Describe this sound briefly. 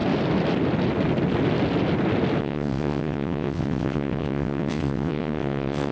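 Wind buffeting the microphone over the steady wash of small waves breaking on a sandy beach.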